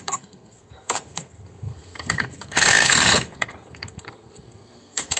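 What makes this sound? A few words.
impact wrench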